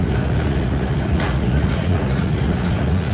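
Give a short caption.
R46 subway car heard from inside while running: a steady low rumble of wheels on rail and traction motors, with a few sharp clicks from the track.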